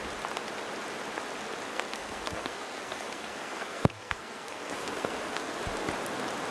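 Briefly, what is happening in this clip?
Steady rain falling and dripping through moss-covered forest branches, an even hiss with now and then a louder single drop.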